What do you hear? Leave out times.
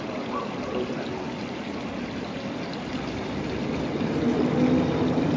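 Steady trickle of running water from a water channel in a paved park.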